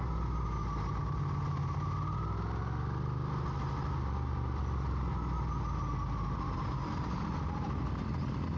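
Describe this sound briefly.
Motorcycle engine running while riding, its pitch rising and falling with throttle changes, with several quick revs and sweeps.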